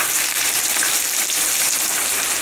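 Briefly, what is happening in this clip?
Chicken pieces deep-frying in a wok of hot oil.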